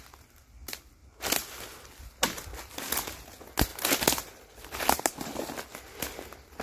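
Footsteps crunching and rustling through dry fallen leaves and brush, in uneven steps.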